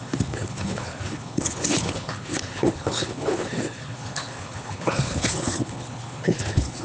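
Cardboard shipping box being handled and opened by hand: irregular scrapes and rustles with a few sharp knocks scattered through.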